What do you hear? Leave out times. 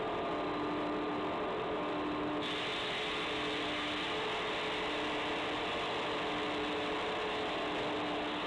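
Automatic hollow blow molding machine running: a loud, steady mechanical hum with a strong steady tone.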